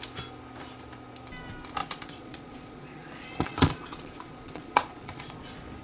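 Small clicks and taps of screws and a screwdriver being worked into the plastic back of a portable cassette recorder, with a couple of brief squeaks and a few louder knocks near the middle.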